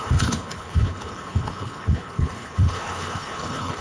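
Keystrokes on a computer keyboard: about seven dull, low taps at uneven spacing, the first with a sharper click, over a faint steady hum.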